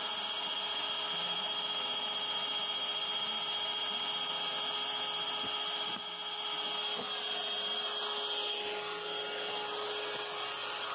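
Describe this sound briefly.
Vacuum cleaner motor running steadily as it cleans a car's floor carpet and seat tracks, its pitch shifting and its level dipping briefly a few times as the nozzle moves.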